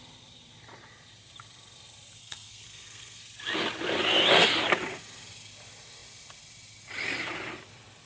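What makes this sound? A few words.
RC truck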